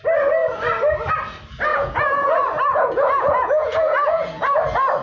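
Dogs barking and yipping in a rapid string of short barks, about three a second, with a brief pause a little under two seconds in.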